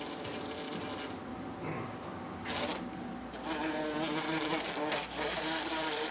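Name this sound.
bee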